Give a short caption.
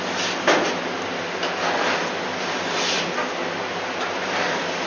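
Surform 'cheese grater' file rasping body filler off a car's front wing in repeated hand strokes.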